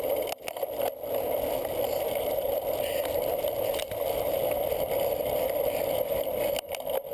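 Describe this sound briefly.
Cyclocross bike ridden fast over rough dirt and grass, heard through a camera mounted on the bike: a steady rushing noise of wind and tyres broken by frequent sharp knocks and rattles as the bike jolts over bumps.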